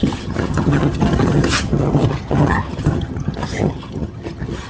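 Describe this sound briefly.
Two pit bulls play-fighting, mouthing at each other.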